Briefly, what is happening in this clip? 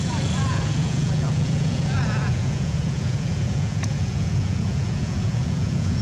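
Steady low rumble throughout, with short high-pitched squeaking calls from the macaques several times.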